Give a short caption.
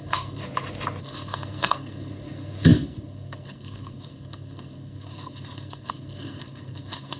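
Paper rustling and small clicks as blue paper tabs are glued and pressed onto a cardboard toilet roll.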